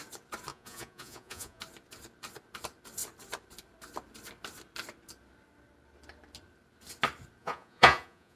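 A tarot deck shuffled by hand: a quick run of card flicks and slaps for about five seconds, then a few separate, louder taps of the cards near the end.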